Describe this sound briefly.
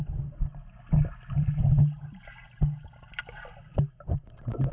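Swimming-pool water splashing and sloshing right against a waterproof action camera, in a string of short splashes.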